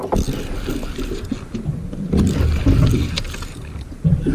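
Wind and water noise on a small aluminium fishing boat: a steady low rumble, with a few light knocks from fishing gear being handled.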